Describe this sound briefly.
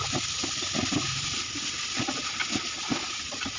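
Wooden spatula stirring grated radish into spice paste in a non-stick frying pan: a faint, irregular run of small clicks and scrapes over a steady hiss.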